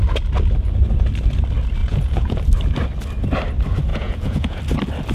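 A horse galloping on grass, its hoofbeats coming in a quick, uneven run of strikes.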